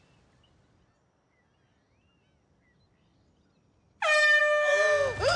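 About three and a half seconds in, an air horn blasts suddenly and loudly for about half a second, a wake-up prank on a sleeper. Right after it, a woman yells in startled cries that rise and fall in pitch.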